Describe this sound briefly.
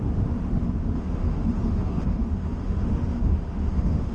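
Wind buffeting the microphone of a camera on a road bicycle riding at race speed in a pack: a steady, loud low rumble.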